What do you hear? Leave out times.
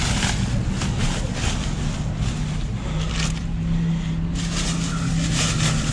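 Low, steady rumble with wind noise, like a vehicle in motion.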